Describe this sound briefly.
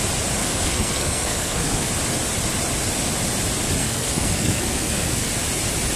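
Waterfall's steady rush of falling water.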